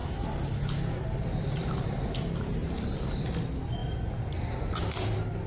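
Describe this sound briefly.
Crunching and chewing of raw green mango dipped in chilli powder: scattered sharp clicks.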